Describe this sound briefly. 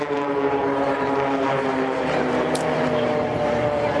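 Propeller engines of a formation of small aerobatic planes passing overhead, a steady drone whose pitch slides slowly downward as they go by.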